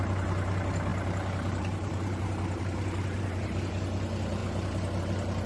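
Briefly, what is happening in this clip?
Mitsubishi Fuso Fighter dump truck's 6D17 inline-six diesel engine idling steadily, growing gradually louder.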